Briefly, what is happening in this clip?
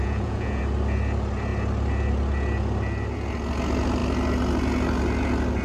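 Diesel engine of a JCB Loadall telehandler working under load with a reversing alarm beeping steadily.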